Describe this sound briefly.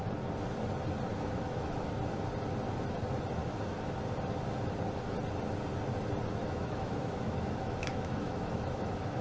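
Steady mechanical room hum with an even hiss, unchanging throughout, with no distinct knocks or other events standing out.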